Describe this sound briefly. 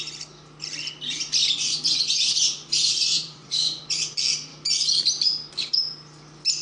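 Budgerigars chirping and squawking in rapid high-pitched bursts, nearly continuous with only brief pauses.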